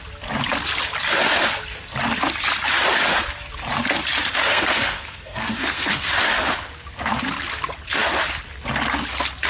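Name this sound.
gutting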